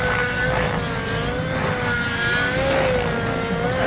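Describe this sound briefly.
Steady whine of a model helicopter turbine engine, its pitch wavering gently up and down, over a low rumble.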